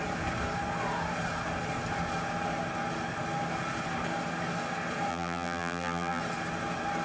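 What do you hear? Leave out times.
Steady mechanical drone of carnival ride machinery, with several fixed whining tones that hold unchanged throughout.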